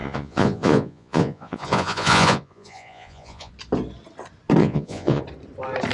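Objects being handled in and lifted out of a plastic storage tote: a string of sharp knocks and thunks as wood and boards bump the tote's hard plastic sides, with a longer scrape about one and a half seconds in.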